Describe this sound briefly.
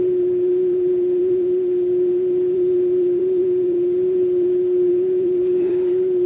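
A steady hum at a single pitch that never wavers, with a few faint ticks here and there.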